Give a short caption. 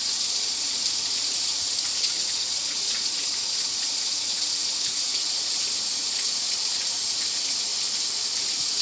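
Car wash water spray running steadily, a constant high rush of water with no break.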